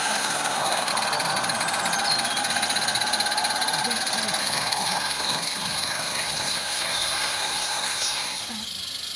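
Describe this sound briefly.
Live-steam garden-railway locomotive running on the track.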